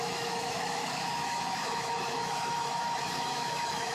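A large engine idling steadily, with a constant hum and a higher steady whine that joins about a second in.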